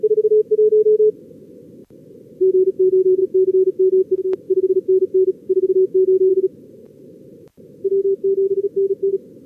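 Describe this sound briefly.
Fast Morse code (CW) from a contest simulator: groups of keyed dits and dahs in a steady tone, several call signs and exchanges in a row, over a steady hiss of narrow-filtered receiver noise.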